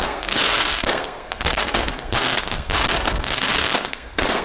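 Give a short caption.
Aquarius 25-shot consumer fireworks cake firing in rapid succession.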